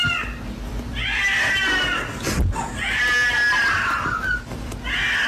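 A cat meowing loudly in long, drawn-out yowls, about four in a row with short gaps between them. There is a single sharp click just before two and a half seconds in.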